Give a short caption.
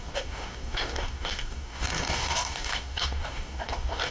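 Mouth sounds of eating.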